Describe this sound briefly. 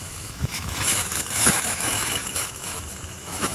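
Field insects trilling steadily in high thin tones.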